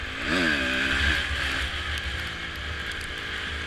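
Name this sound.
motorcycle engine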